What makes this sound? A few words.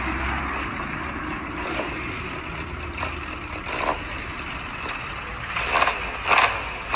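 car engine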